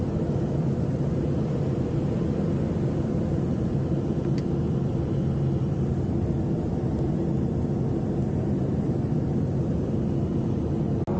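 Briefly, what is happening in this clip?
Aircraft engine drone and air noise heard inside the passenger cabin, running steadily during the final approach and landing.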